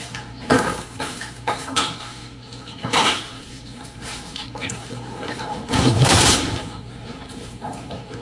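Rummaging through a kitchen utensil drawer: scattered knocks and clinks of utensils and drawer handling, with one louder rattle about two-thirds of the way through.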